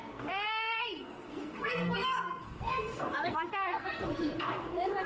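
A crowd of excited schoolchildren shouting and calling out, high voices overlapping in repeated bursts over general chatter.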